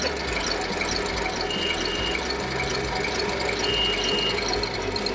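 Radio-controlled model tank driving, with a steady mechanical running noise and a short high whine that comes in twice, about two seconds apart.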